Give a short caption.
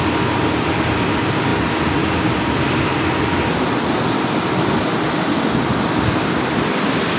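Heavy industrial plant machinery running steadily: an even, loud wash of noise with a faint steady hum in it.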